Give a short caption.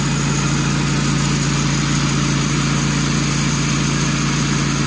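Portable band sawmill running steadily, its blade cutting lengthwise through a log.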